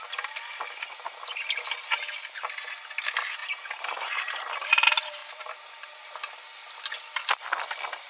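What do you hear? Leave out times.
Irregular clinks, clicks and small knocks from flat-pack furniture assembly: metal screws and fittings rattling in hands and particleboard panels being handled and fitted together.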